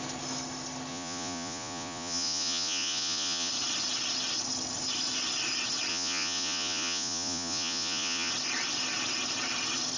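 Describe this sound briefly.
Chinese mini lathe running with a steady motor whine while a carbide grooving tool cuts into a spinning brass bar.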